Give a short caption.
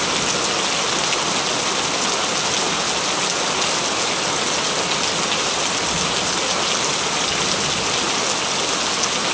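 Steady rain: an even hiss of many falling drops, with fine ticks of single drops, holding the same level throughout.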